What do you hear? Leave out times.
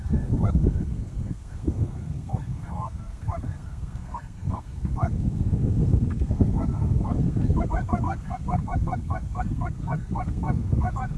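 Canada geese honking.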